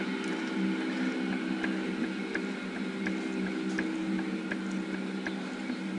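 Metal lathe running: a steady machine hum with a light tick about every two-thirds of a second.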